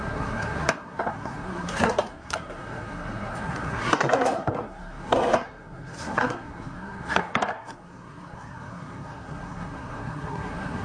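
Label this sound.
boat deck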